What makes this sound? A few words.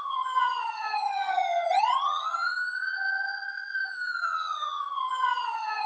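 police siren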